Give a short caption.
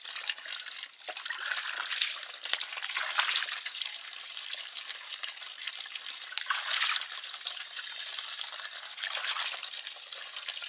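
Insects buzzing in two steady high tones.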